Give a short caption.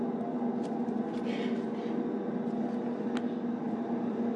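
Steady, unchanging mechanical drone with a constant low hum, like an idling engine or generator.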